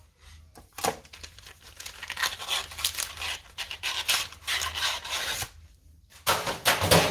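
MRE entree pouch being handled and pulled from its flameless ration heater bag: irregular rustling and rubbing of the packaging. There is a louder, harsher rustle near the end.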